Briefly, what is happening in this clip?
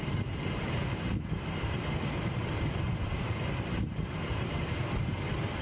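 Twin jet engines of an F-22 Raptor (Pratt & Whitney F119 turbofans) running loud on the runway: a heavy, steady rumble, broken by a few brief dropouts.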